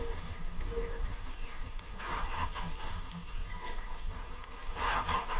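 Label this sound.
goose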